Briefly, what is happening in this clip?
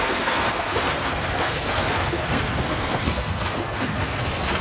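Small wind-driven waves lapping and splashing against a lakeshore, a continuous wash with frequent small splashes, with wind rumbling on the microphone.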